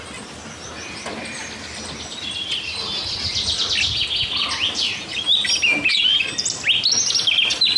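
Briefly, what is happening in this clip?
Caged zebra finches and budgerigars chirping together: waves of many quick, high chirps, with quieter stretches between the waves.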